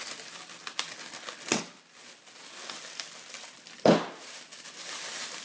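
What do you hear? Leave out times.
Plastic air-pillow packaging (inflatable air bags) crinkling as it is handled.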